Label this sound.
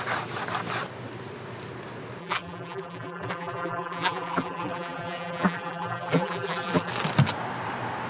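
frying oil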